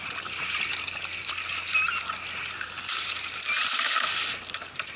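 Seawater splashing and trickling as a mesh trap is handled at the water's edge, with small knocks. The splashing grows louder from a little before three seconds in.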